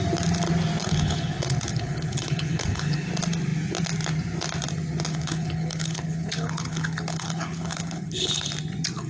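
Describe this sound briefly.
Close-up crunching and chewing of raw, uncooked rice grains: dense, crackly crunches packed close together.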